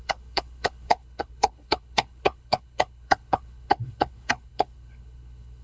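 One pair of hands clapping at a steady pace, about three to four claps a second, stopping about four and a half seconds in, over a steady low hum.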